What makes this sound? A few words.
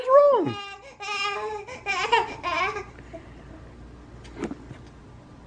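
laughter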